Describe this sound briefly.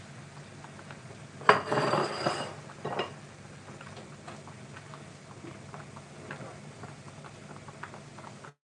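Kitchenware clattering on a gas hob.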